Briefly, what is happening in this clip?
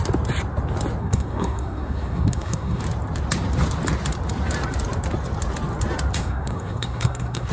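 Small wood campfire crackling.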